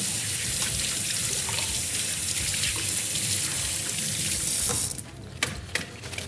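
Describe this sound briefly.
Kitchen tap running as a leek is rinsed under the stream to wash out grit.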